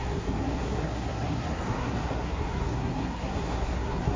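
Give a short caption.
JR West 221 series electric train, a field-added-excitation-controlled EMU, running at steady speed. A continuous low rumble of wheels on rail is joined by faint, shifting motor and gear tones.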